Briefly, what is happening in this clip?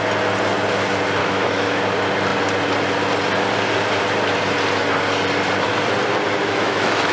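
Diesel engine and hydraulics of a Hitachi KMC 520 BTV high-reach demolition excavator running steadily under load, a constant hum with held tones. A few sharp knocks cut through it.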